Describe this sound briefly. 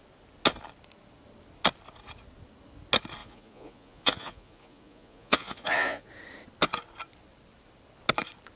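Pickaxe striking hard, compacted soil.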